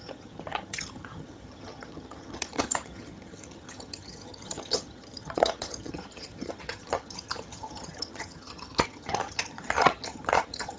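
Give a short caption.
Close-miked chewing and biting of sauce-glazed grilled chicken drumstick meat.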